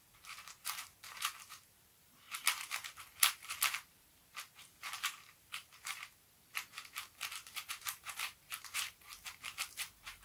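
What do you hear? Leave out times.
A plastic 4x4 speed cube being turned fast by hand: faint runs of quick clicks and clacks as its layers snap round, broken by short pauses.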